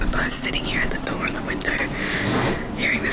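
A woman whispering close to the microphone, with a couple of voiced syllables near the end.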